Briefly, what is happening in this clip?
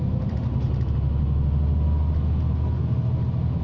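A New Flyer Xcelsior XD60 articulated diesel bus heard from inside the cabin while under way.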